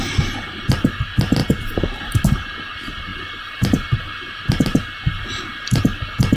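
Computer mouse clicks and keyboard key presses, coming in short clusters every half second to a second as text is selected and a font is chosen, over a faint steady hiss.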